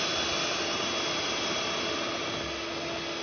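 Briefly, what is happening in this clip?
A few light clicks.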